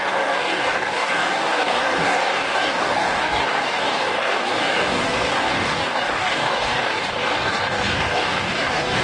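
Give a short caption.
Medical helicopter lifting off and flying away.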